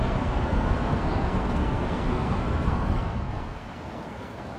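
City street noise: a steady low rumble of traffic with no speech. It drops suddenly to a quieter background about three and a half seconds in.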